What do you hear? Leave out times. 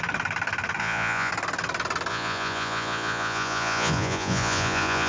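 Sonalika DI 740 III tractor's diesel engine running while the tractor is stuck in soft soil, its pitch rising and falling as it is revved. About eight sharp knocks break in along the way.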